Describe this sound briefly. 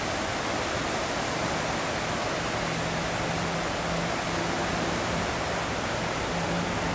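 Fast-flowing floodwater of a creek in flood, a steady rushing wash of water.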